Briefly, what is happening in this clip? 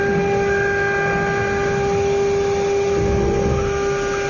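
CNC router spindle whining steadily as its bit cuts through an aluminium composite panel, over an uneven low rumble.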